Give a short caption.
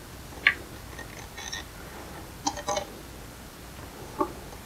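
Irregular small clicks and taps of hard plastic toy parts, a green wheel being pressed and worked onto the body of a G.I. Joe Ninja Lightning Cycle toy, which will not seat properly.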